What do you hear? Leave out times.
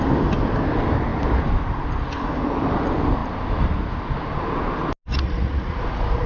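Wind buffeting the microphone of a bicycle-mounted camera while riding, over a steady rumble of tyres on asphalt.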